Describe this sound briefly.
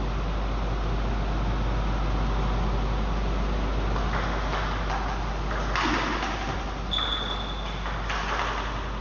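Celluloid-style table tennis ball clicking off rackets and the table: an isolated hit early.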